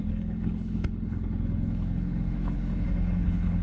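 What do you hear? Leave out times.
1992 Honda Prelude's H23A1 four-cylinder heard at the tailpipe.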